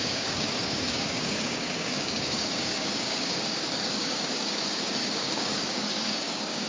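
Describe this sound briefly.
Automatic car-wash machine running: rotating brushes and water spray make a steady rushing hiss.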